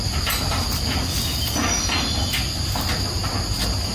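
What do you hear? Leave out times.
Insects droning steadily in a high, unbroken note, with scattered short clicks and rustles over it.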